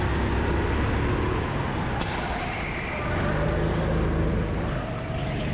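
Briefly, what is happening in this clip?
Sodi go-kart's 270 cc four-stroke engine under load on a lap, its pitch climbing as it accelerates and falling back as it slows, over and over. A few sharp knocks cut through.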